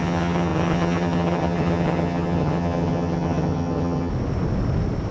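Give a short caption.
Onboard audio from an electric radio-controlled FPV plane in flight: a steady rush of air over the airframe and microphone with a faint, high motor whine.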